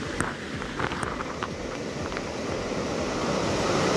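Rough sea surf washing up the beach, with wind buffeting the microphone; the wash swells louder near the end. A few faint clicks sound in the first couple of seconds.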